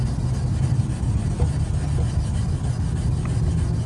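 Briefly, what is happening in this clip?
Fine 0000 steel wool scrubbing back and forth on a chrome exhaust-tip trim, rubbing off carbon soot buildup.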